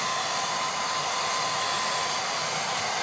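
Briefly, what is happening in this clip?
Two Bernzomatic TS8000 hand torches burning at full flame, a loud, even hiss with a faint steady whistle in it, heating a wire-bound gold and silver billet toward fusion temperature.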